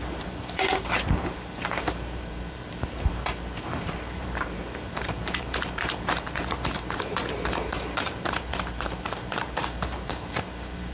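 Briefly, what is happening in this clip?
Tarot cards being shuffled by hand: a run of quick flicks and taps of card edges.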